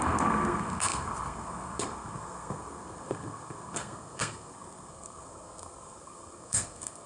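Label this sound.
toy building pieces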